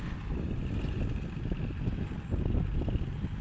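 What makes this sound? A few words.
tractor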